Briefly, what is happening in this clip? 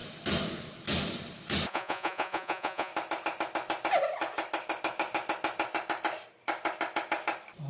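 Slide hammer striking a seized injector in a Mercedes-Benz Sprinter diesel cylinder head.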